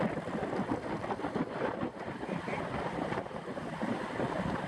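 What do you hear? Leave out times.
Wind rushing over the microphone of a camera riding on a road bike at about 25 mph.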